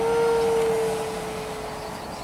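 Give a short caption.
E-flite Power 90 brushless electric motor spinning a 15x7 propeller on a Hangar 9 Twist 60 radio-controlled airplane in flight.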